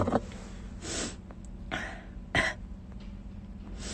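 A woman's short, breathy nose and throat noises, about four within a few seconds, over a faint steady low hum inside a car.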